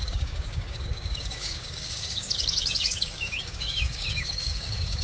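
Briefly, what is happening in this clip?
Birds chirping, with several short rapid trills and a run of quick falling chirps, over a steady low rumble.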